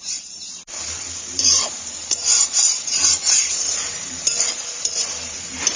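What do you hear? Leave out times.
A spoon stirring and scraping food frying in a pan, with steady sizzling.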